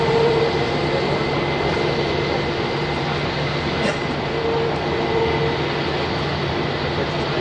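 Jet airliner engines running steadily, heard from a distance as an even rush with a faint held whine, as a twin-engine airliner waits lined up on the runway before take-off.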